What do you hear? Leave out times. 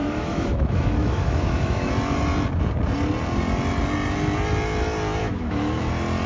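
Drift car engine revving hard during a drift run, its pitch climbing and falling again and again, with several brief sudden cuts in the sound and tyres squealing, heard from inside the cabin.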